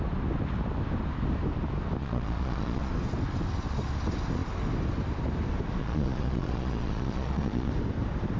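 Steady road, tyre and wind noise from a car cruising at expressway speed.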